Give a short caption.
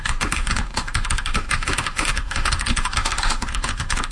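Fast continuous typing on a DISCO tenkeyless mechanical keyboard with KBT Brown switches.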